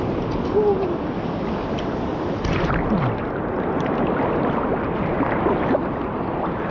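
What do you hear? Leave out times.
Shallow sea water sloshing and splashing around a camera held at the surface, with wind on the microphone.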